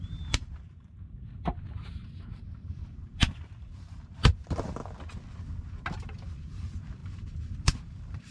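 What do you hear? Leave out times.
Wood being struck with a tool.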